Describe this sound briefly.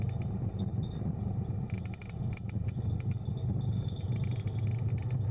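Side-by-side UTV engine running steadily under way, with the body and roll cage rattling and clattering over the bumps of a dirt trail.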